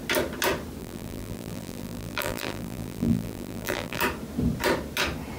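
Sharp clicks in pairs, four times, typical of the Yamaha T-33 tuner's front-panel push buttons being pressed and released. There are also two soft low knocks.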